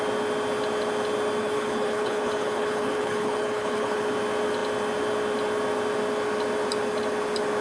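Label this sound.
radiation counter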